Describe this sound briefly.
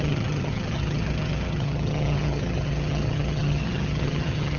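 Walk-behind gas snowblower running steadily under load as it clears deep snow, its small engine holding an even, unbroken drone.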